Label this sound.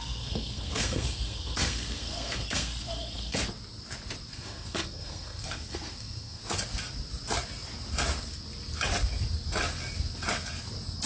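knocking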